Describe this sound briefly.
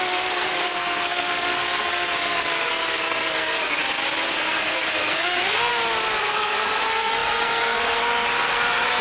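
FPV racing quadcopter's brushless motors and propellers whining, recorded onboard, with air rushing past. The pitch rises and falls continually with the throttle as it flies low.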